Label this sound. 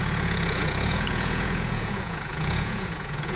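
tractor engine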